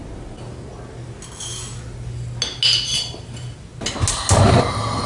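Frying pan on a gas stove's cast-iron grate, clinking and knocking against the metal. About four seconds in it turns into a denser run of knocks and a rustling hiss as dry cumin seeds slide in the moving pan for toasting, after a few sharp clinks earlier on.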